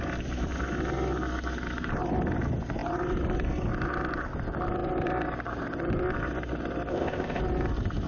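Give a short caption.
Small outboard motor running steadily on an inflatable boat under way at sea.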